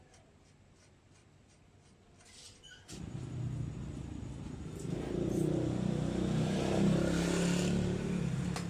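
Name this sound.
vehicle engine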